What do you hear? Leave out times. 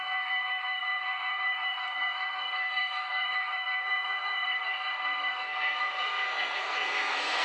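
The two warning bells of a Dutch mini-AHOB level crossing ring steadily.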